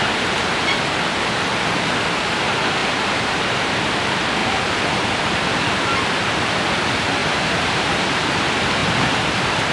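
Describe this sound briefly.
Floodwater rushing steadily across a road.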